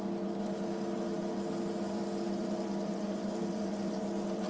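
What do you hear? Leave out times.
Small metal lathe running, drilling the centre bore of an aluminium timing pulley with a 6.5 mm twist drill from the tailstock: a steady machine hum with occasional sharp clicks.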